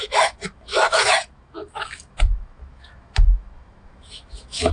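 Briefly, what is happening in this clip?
Large kitchen knife slicing through raw beef on a wooden cutting board: each drawn stroke rasps through the meat, with a dull knock as the blade meets the board.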